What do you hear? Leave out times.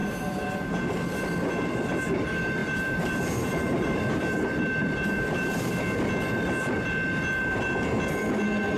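South Shore Line electric multiple-unit train sounding its horn in four blasts, the third short, the last long and dropping in pitch as the cab passes. A grade-crossing bell rings steadily. After the horn, the cars roll past with steady wheel-on-rail noise.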